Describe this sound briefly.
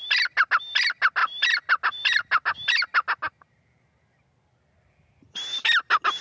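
Grey francolin (teetar) giving its loud territorial call.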